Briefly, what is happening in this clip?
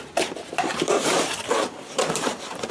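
Cardboard box being opened by hand: lid and flaps rustling and scraping against each other, with several sharp taps and knocks as the box is handled.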